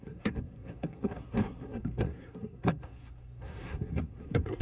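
Hands working a small plastic wiring connector against the plastic panels of a side-by-side's cab: a scattered series of sharp clicks and knocks, about half a dozen, with a steady low hum underneath.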